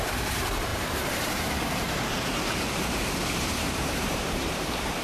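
Ocean surf washing steadily, with wind buffeting the microphone.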